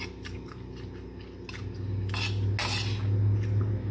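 A metal spoon and fork clinking and scraping on a ceramic plate of rice during a meal, with a few short clicks and two louder scrapes about two and a half seconds in.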